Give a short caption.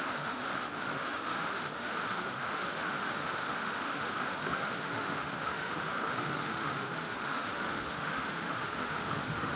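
Heavy rain pouring steadily onto tree leaves and a tiled roof.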